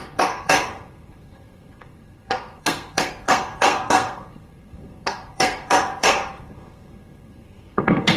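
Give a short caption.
A hammer tapping keys into the keyways on the snout of a Chevy 350 crankshaft.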